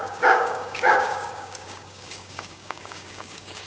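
A dog barks three times, about half a second apart, in the first second and a half. After that there are only faint scattered clicks and rustles.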